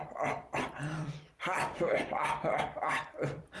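A man laughing in short voiced bursts, about three a second, with a brief pause about one and a half seconds in.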